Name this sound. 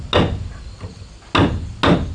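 hand tool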